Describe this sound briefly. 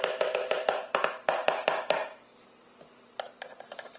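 Rapid tapping and rattling of a plastic tub as cattail pollen is knocked out of it into a measuring spoon.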